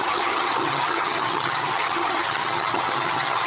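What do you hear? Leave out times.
Shallow rocky creek running over stones and ledges, a steady wash of flowing water. Underneath is a low hum that fades in and out several times.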